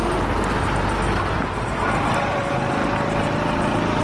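Busy town road traffic close by: motorcycle and truck engines running, with a steady engine tone coming in about two seconds in.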